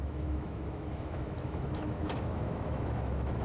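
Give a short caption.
2011 Honda Odyssey's power sliding door running on its motor, a steady hum that grows louder.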